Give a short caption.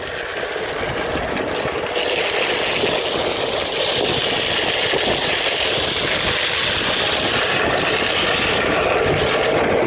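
Onewheel electric board rolling downhill on wet asphalt.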